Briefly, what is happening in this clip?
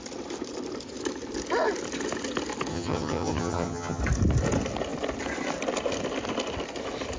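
Hard plastic wheels of a toddler's push-along ride-on toy tractor rolling and rattling over paving and asphalt, a continuous gritty clatter with many small clicks that swells and fades as it is pushed.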